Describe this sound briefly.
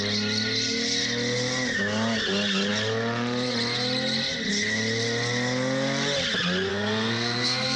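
A car doing donuts with its engine revving hard, the pitch rising and falling over and over, and tyres squealing.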